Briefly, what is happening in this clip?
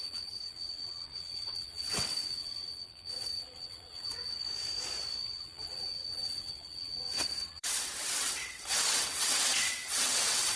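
Disinfectant being sprayed from a sprayer.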